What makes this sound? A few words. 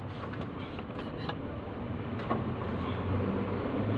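vehicle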